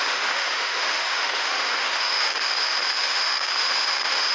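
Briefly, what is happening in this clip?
Steady rain falling, an even hiss whose loudness changes abruptly several times. A steady high-pitched tone runs over it for most of its length.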